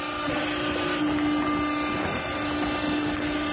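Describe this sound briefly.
Hydraulic power pack of a vertical waste-rags baler running with a steady hum.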